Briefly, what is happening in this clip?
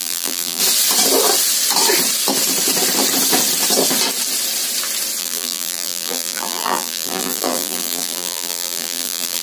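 Chopped onion sizzling in hot oil with cumin and mustard seeds in a kadhai, stirred now and then with a spatula that scrapes against the pan.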